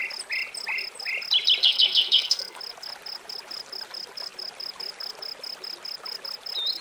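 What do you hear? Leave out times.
Insects chirping in a steady, fast high-pitched pulse.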